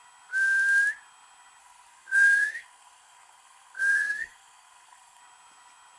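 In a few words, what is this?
whistling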